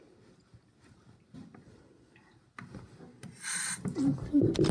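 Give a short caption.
Handling noise from a camera being grabbed and moved.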